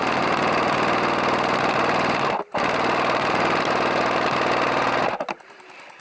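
Airsoft RPK replica firing on full auto: two long bursts of about two and a half seconds each, a fast even rattle of shots with a brief break just under two and a half seconds in, stopping about five seconds in.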